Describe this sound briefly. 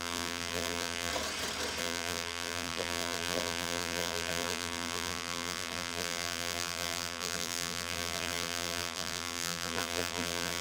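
Handheld electric immersion blender switched on and running steadily, whipping heavy cream with powdered sugar in a tall plastic beaker.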